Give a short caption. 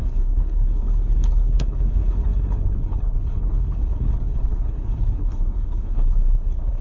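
Car driving slowly, heard from inside the cabin: a steady low rumble of engine and road noise, with a few faint clicks.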